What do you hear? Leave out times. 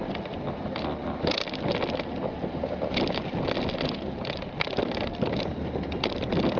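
Small children's ride-on kart rolling over street pavement: a steady rumble of the wheels with scattered knocks and rattles as it goes over bumps.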